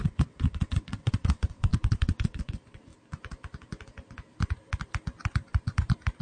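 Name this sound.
finger tapping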